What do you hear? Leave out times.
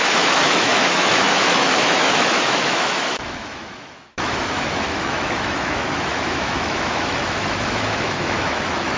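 A mountain stream running high with spring flow: a steady rush of water.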